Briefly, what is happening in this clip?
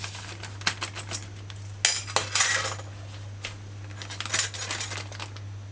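Hands measuring sugar at a kitchen counter: a plastic sugar bag rustling and sugar pouring in a few short bursts, with light clinks of a measuring cup and utensils against a glass mixing bowl. A low steady hum runs underneath.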